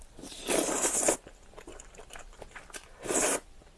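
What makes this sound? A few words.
noodle slurping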